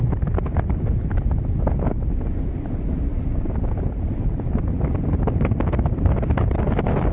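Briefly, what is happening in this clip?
Wind buffeting the microphone aboard a ship at sea: a loud, steady low rumble with frequent small crackles.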